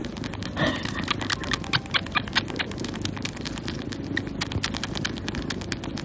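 Tabby kitten suckling and kneading a fluffy fleece blanket: rapid, irregular soft clicks and smacks, busiest between about a half and two and a half seconds in.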